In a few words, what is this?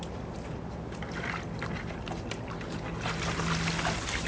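water splashing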